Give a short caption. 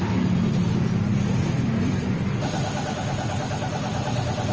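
Compressed-air spray gun hissing steadily as it sprays black paint onto a motorcycle muffler, over a steady low motor hum.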